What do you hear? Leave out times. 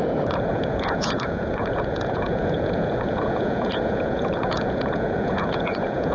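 A fast-flowing rainforest stream rushing and splashing over rocks in small cascades close to the microphone: a loud, steady, low rush of water.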